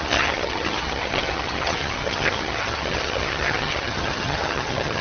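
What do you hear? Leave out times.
Running water flowing steadily, with faint scattered ticks and splashes.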